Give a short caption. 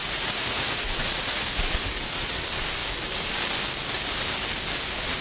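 High-pressure water jet from a DEKTON DK-HPW3500W industrial pressure washer's lance nozzle, a loud steady hiss as it blasts old hardened cement off a concrete slab.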